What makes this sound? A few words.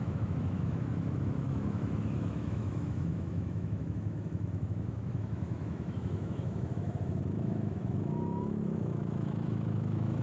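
motorcycle traffic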